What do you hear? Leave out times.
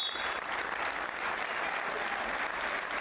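Spectators in a football stadium stand clapping steadily and without letup: a minute's applause in tribute.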